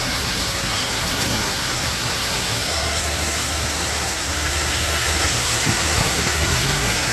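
Heavy rain falling steadily, an even hiss. A low rumble joins about halfway through.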